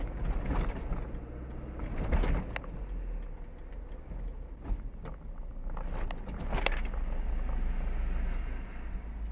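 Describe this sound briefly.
A vehicle driving in city traffic, heard from inside the cabin: a steady low engine and road rumble.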